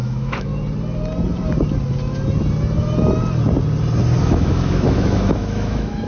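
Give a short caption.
Jeep Grand Cherokee Trackhawk's supercharged V8 under a hard pull, heard from inside the cabin.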